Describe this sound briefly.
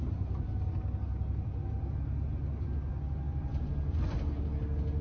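Alexander Dennis Enviro 400 double-decker bus running under way, heard from inside: a steady low rumble with a whine whose pitch rises slowly.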